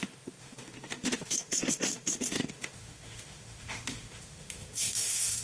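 Small screwdriver turning the bottom screw of a plastic thermostat faceplate: a quick run of faint little clicks and scrapes. Near the end comes a short rasp as the protective film is peeled off the touchscreen.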